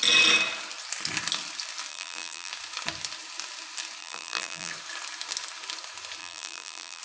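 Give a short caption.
Potato-and-rava fingers deep-frying in hot oil in a wok.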